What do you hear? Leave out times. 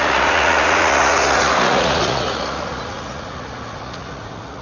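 Motor vehicles on a road.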